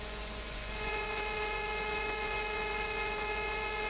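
Steady electrical hum and whine on the light aircraft's intercom audio feed, several fixed tones at once. About a second in, a further tone joins and it gets slightly louder.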